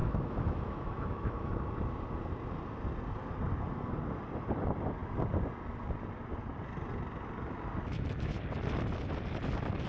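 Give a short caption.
Hero Xpulse 200 motorcycle on the move, its engine and wind noise on the microphone rumbling steadily.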